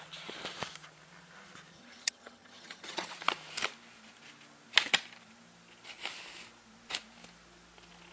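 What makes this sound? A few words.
rustling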